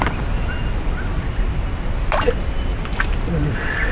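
A steady high-pitched chorus of insects, with a sharp click just after the start and another about two seconds in.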